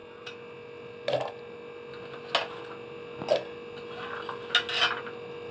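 Chopped onion, garlic cloves and ginger tipped from a steel plate into a steel mixer-grinder jar, landing with a series of sharp clinks and knocks, about six of them spread over several seconds, over a steady hum.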